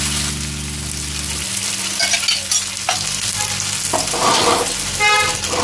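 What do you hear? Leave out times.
Rava dosa batter frying on a hot dosa tawa: steady sizzling with scattered crackles and pops.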